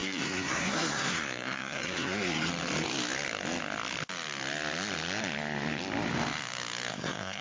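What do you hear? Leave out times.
Several motocross dirt bikes' engines revving hard, their pitch rising and falling as the riders accelerate and shift through the mud and up a hill.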